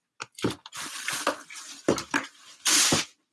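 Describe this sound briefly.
A run of knocks, clinks and rustles from a person getting up and moving off.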